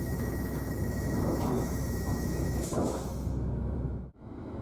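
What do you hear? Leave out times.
Dutch train doors closing for departure, one train after another. On a DD-AR double-deck coach, a long hiss as the doors shut. On a refurbished DDZ.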